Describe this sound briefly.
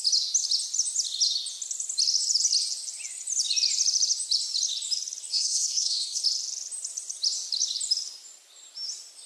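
Songbirds singing: dense, rapid, high-pitched chirping and twittering in two long bouts, with quieter gaps between them.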